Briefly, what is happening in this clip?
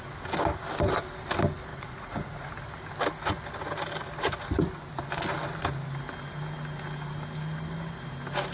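Soft, irregular clicks and taps, scattered unevenly, over a low steady hum.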